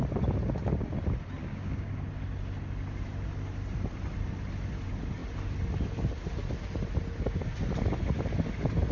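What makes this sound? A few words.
vehicle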